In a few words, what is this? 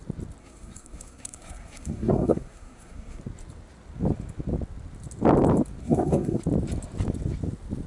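dog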